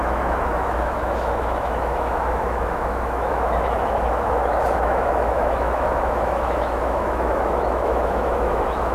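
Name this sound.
crow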